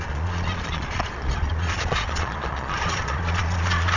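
Trampoline springs and mat creaking as two wrestlers shift their weight in a headlock, with a few scattered sharp clicks over a steady low hum.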